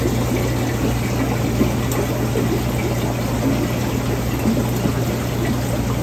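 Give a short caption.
Water circulating in a large overflow aquarium, a steady running and trickling with a constant low hum underneath.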